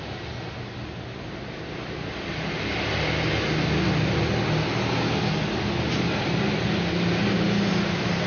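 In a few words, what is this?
background rumble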